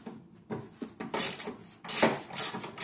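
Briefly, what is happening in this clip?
Ratchet wrench with a 12 mm socket working a battery-tray bolt that is in poor condition.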